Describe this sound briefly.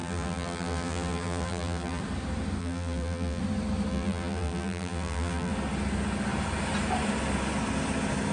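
Volvo EC700 hydraulic excavator's diesel engine running steadily while working.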